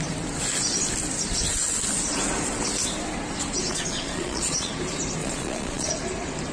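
Small birds chirping faintly, short high chirps every second or so, with a couple of brief scuffs or rustles about a half and one and a half seconds in.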